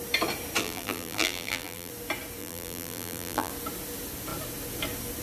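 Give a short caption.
Ratchet wrench and hand tools clicking and clinking against steel as the bolts of the lower control arm are loosened: irregular sharp metallic clicks, some in quick runs, over a steady workshop hum.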